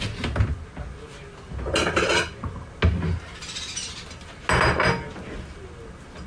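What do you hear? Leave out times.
A kitchen knife and a plate being handled on a countertop and plastic cutting board: several separate knocks and clinks.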